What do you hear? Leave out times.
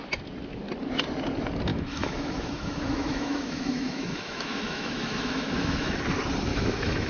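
Mountain bike rolling fast down a dirt singletrack, heard from a chest-mounted camera: a steady rumble and rattle of tyres, chain and frame over the trail.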